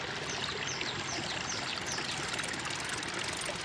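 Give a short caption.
Rushing river water over rapids, a steady full hiss.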